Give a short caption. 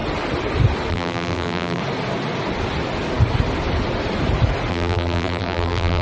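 Floodwater from an overflowing lake rushing along a street like a river, a steady loud rush of water with occasional low bumps of wind on the microphone.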